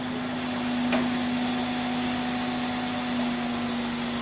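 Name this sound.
dump truck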